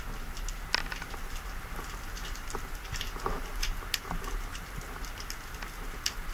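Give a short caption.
Underwater ambience heard through a diving camera: irregular sharp clicks and ticks scattered through, over a faint steady hiss.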